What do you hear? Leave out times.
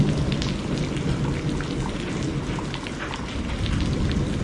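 Heavy rain falling steadily.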